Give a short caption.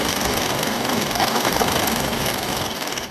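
Domestic straight-stitch sewing machine running a straight seam.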